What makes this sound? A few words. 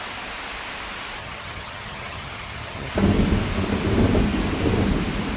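thunderstorm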